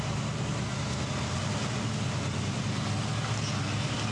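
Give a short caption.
Off-road Jeep's engine running steadily at low revs.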